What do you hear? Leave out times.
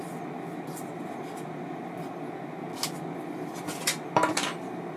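Small metal parts of a baitcasting reel clinking and tapping as they are handled and set down during servicing, in irregular light knocks over a steady hum.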